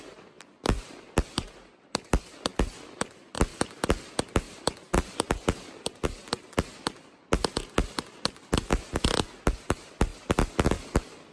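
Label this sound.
firework cake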